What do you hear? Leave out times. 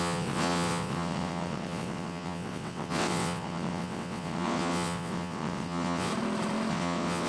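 Minibike's small gas engine running, with a few short revs.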